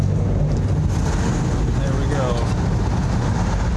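Steady low rumble of tyres and engine inside a moving vehicle's cab as it drives across a bridge deck, with a brief voice about two and a half seconds in.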